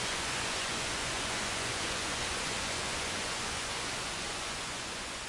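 Steady static hiss, a rushing noise with no tone or rhythm, that slowly fades out toward the end. It is the kind of video-tape noise laid under a glitching VHS-style title card.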